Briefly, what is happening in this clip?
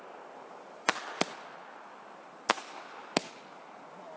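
Aerial fireworks bursting in quick succession.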